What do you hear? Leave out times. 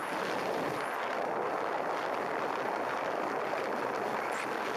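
Steady wind rush on the microphone of a camera riding along on a moving motorcycle, an even roar with no clear engine note standing out.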